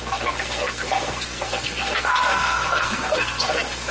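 Springer spaniel lapping water from a bowl: a run of quick, wet clicks.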